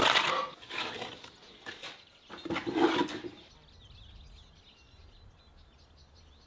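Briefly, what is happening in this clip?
Bricklaying: bricks scraped and knocked into place against concrete blocks.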